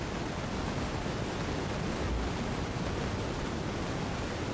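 Steady, even hiss of recording noise with no change in level, and one faint low bump about two and a half seconds in.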